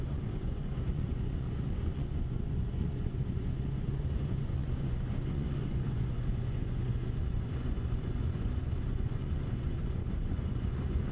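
BMW S1000-series motorcycle's inline-four engine running at a steady cruise on the open road, holding an even note that drops slightly about seven and a half seconds in, under a steady rush of wind and road noise.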